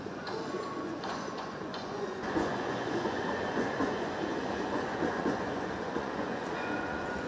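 Steady outdoor city background noise, a low wash that grows louder about two and a half seconds in, with a few faint brief high tones over it.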